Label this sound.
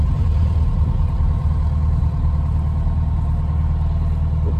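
tyre inflator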